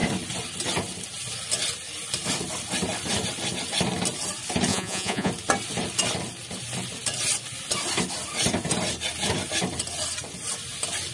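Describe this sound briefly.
Cauliflower paratha filling being stir-fried in a pan: a spatula scrapes and knocks against the pan in quick, uneven strokes over a steady sizzle.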